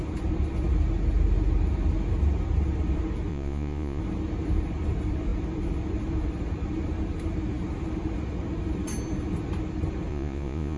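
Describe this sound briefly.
Bus engine and running gear heard from inside the passenger saloon.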